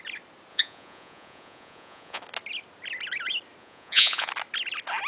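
Budgerigar chattering in quick, wavy, high-pitched warbles, in three bursts. The last and loudest comes about four seconds in.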